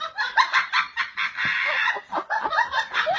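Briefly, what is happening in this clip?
A person laughing hard in quick, repeated bursts.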